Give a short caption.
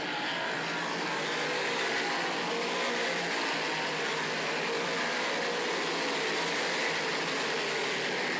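A pack of big-block modified race cars with big-block V8 engines, running at race speed on a dirt oval, heard as a loud, continuous engine noise.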